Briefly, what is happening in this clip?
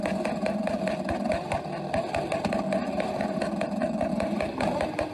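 Several motorcycle engines held on the rev limiter, a loud continuous stutter as the ignition cuts in and out, with crackling afterfire from the exhausts.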